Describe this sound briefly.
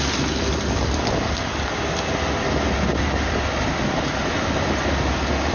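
Heking amphibious excavator's diesel engine running steadily while it digs and moves in mud, with a few knocks from the arm and tracks.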